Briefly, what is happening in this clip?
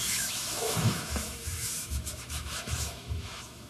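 Hands rubbing and kneading an oiled, powdered leg in a massage, palms sliding over skin in irregular scratchy strokes.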